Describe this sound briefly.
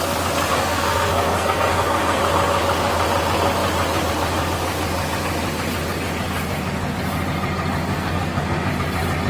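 1974 dump truck's engine idling steadily.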